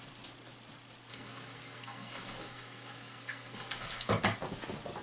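Salukis playing, quiet scuffling and small knocks, then a burst of thumps and knocks about four seconds in.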